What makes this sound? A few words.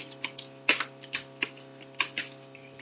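hands tapping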